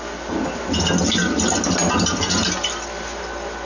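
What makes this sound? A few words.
bubbling water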